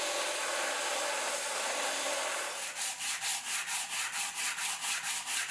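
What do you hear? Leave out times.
A wooden knife-handle scale is rubbed back and forth by hand on sandpaper fixed to a block, in quick, even strokes.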